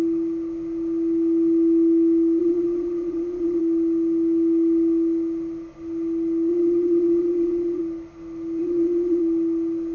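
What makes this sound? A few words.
singing bowl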